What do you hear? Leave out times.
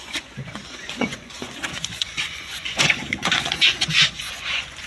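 Masonry work on brick and mortar.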